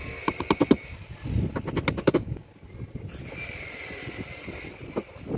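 Two quick runs of sharp metallic clicks from a hand tool working the steel reinforcement bars of lintel formwork. A vehicle engine hums in the background.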